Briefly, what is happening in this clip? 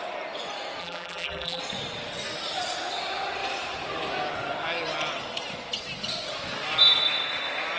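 Sounds of a basketball game in a large gym: the ball bouncing on the court amid the voices of players and spectators calling out, echoing in the hall. The voices swell at a few moments.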